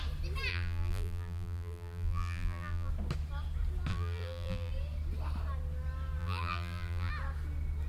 cologne, stadtgarten, kindergarten st alban - cologne, stadtgarten, kindergarten st alban, spielgelände
stereofeldaufnahmen im mai 08 - morgens
project: klang raum garten/ sound in public spaces - in & outdoor nearfield recordings
May 2008